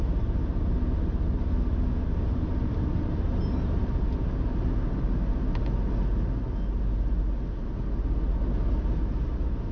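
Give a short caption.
A car being driven on a highway.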